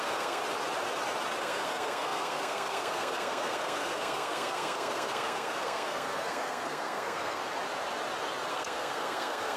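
Mountain stream rushing over a small rocky cascade: a steady, even wash of water.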